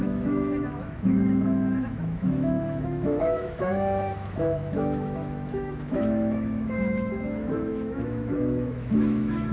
Mitte, Berlin, Germany - Cathedral Bell with guitar accompaniment, or vice versa
Late afternoon busker plays in time, sort of, with the cathedral bell.